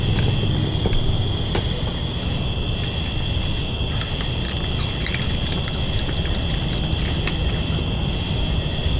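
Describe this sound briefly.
Steady high-pitched night-time chorus of crickets.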